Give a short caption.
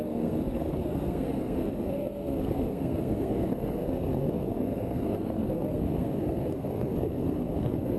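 Motorcycles running under way in a group ride, with engine and road noise heard from a bike-mounted camera.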